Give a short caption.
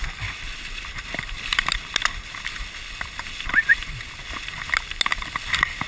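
Dog sled gliding over packed snow: a steady hiss from the runners, with scattered sharp clicks and knocks from the sled.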